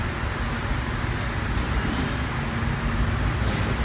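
Steady low background hum and hiss, with no distinct event standing out.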